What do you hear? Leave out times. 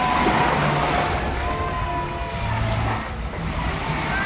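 Small waves washing up on a sandy beach.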